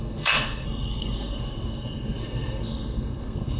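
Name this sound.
bird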